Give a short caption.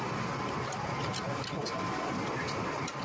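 Scattered light clicks and taps of thin aluminium cooling baffles being handled and fitted against an air-cooled aircraft engine's cylinders, over a steady low machine hum with a faint high tone.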